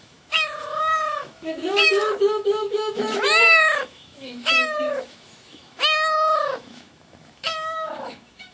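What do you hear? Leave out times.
A young black-and-white cat meowing repeatedly, about seven meows with short gaps between them.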